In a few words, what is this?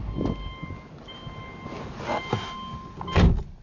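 car door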